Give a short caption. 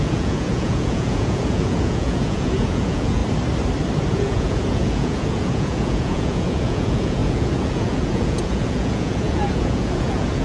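Steady, even rushing of falling water from YS Falls, loud and unbroken throughout.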